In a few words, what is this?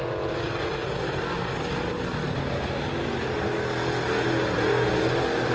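race car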